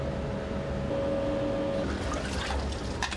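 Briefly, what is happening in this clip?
Kitchen work sounds: scattered clinks and knocks of utensils and dishes over a steady background hum.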